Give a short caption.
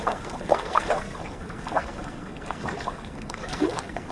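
Small waves lapping at the shore of a glacier lagoon, with irregular little splashes and gurgles over a steady wash of water.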